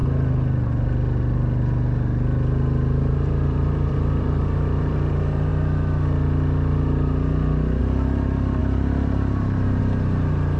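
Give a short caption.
Quad bike engine running steadily under load as it climbs a gravel track.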